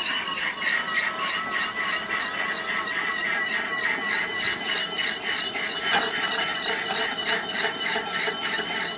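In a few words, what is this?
slitting saw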